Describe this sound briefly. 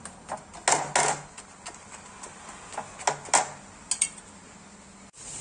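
A metal spoon clinking and scraping on a ceramic plate while it is worked over a paratha.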